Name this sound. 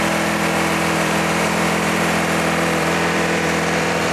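diesel engine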